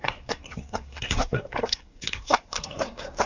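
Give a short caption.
Close-miked chewing and biting of mala xiang guo, a spicy stir-fry with wide glass noodles. Wet mouth sounds carry a steady stream of small sharp crunchy clicks.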